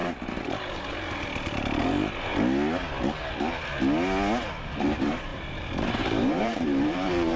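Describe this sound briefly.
Dirt bike engine being ridden, its revs rising and falling again and again with throttle and gear changes.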